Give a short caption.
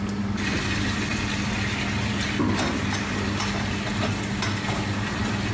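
Water-pressure bladder press hissing steadily as water runs through it, over a low steady hum.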